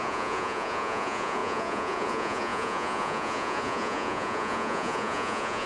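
London Underground train running: a steady, loud noise of wheels on rails that holds even throughout.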